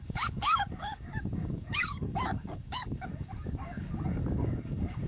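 Four-week-old Kelpie puppies yelping and whining: a string of short, high, arching cries, most of them in the first three seconds.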